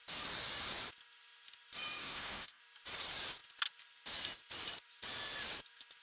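Cordless drill running in about five short bursts, each under a second, driving screws through wooden uprights into cross beams.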